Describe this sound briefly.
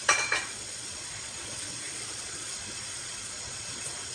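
Cooking oil heating in a kadhai on a gas stove, with a faint, steady sizzle.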